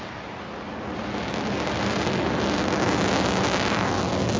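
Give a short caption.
Fighter jet engine noise passing overhead, a loud, even rush with no clear tone.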